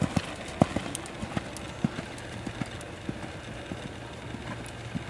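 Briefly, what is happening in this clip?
Hoofbeats of a horse trotting on a sand arena.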